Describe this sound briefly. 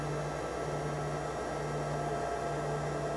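Yakovlev Yak-40's engines running at taxi power, heard inside the passenger cabin as a steady rushing noise.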